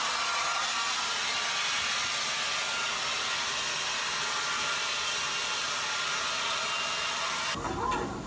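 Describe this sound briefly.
Hand-held hair dryer blowing steadily, a rushing air noise with a thin whine from its motor.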